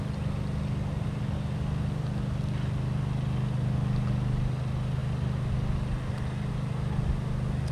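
A steady low hum from a running motor or machine, holding an even pitch throughout.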